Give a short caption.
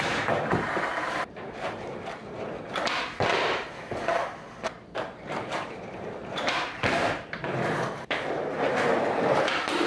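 Skateboard wheels rolling on a concrete floor, with repeated sharp clacks of the board popping and slapping down during flip-trick attempts.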